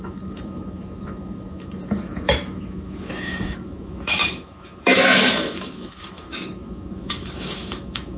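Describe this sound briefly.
Serving utensils clinking and scraping against a plate and a cast-iron skillet as food is dished up.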